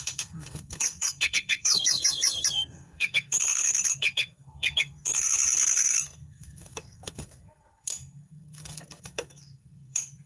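Caged tledekan gunung (sulingan) singing. It gives a run of quick, wavering whistled notes, then two loud, fast trills about three and a half and five and a half seconds in, and after that only a few short chips.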